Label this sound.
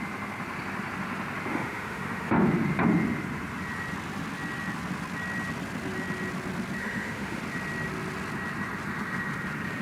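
earthmoving machinery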